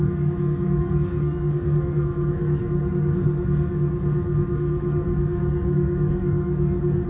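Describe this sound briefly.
Airbus A319 jet engines idling, heard from inside the cabin as a steady hum with a few held tones over a low rumble, while the aircraft stands on the ground waiting to take off.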